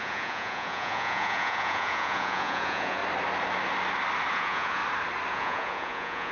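A line of cars driving past at low speed, a steady rush of tyre and engine noise that swells a second or so in and slowly fades toward the end.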